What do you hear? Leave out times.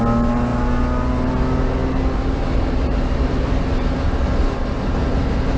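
BMW race car's engine at full throttle, its pitch climbing.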